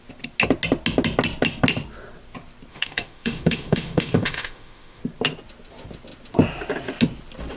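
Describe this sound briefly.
Rusty steel roller chain and hand tools clinking and rattling against a small steel vise as the chain is handled and its master link worked at: irregular sharp metallic clicks and taps, some in quick clusters.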